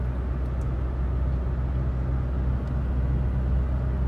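Car driving along, a steady low engine hum with road noise that does not change.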